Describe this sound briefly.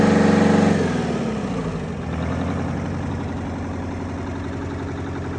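Detroit Diesel 8V92 two-stroke V8 marine diesel running at raised revs.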